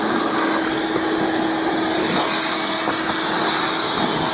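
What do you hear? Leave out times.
Shop vacuum running steadily with a constant whine and hiss as its hose sucks debris off a boat floor, with a few faint clicks.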